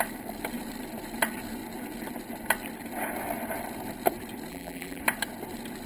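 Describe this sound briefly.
A bicycle rolling along a wooden boardwalk: a steady rushing noise.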